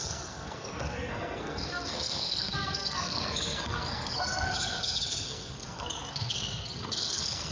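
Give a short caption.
Basketball game sounds in a large sports hall: a basketball bouncing on the wooden court, mixed with players' voices and shouts.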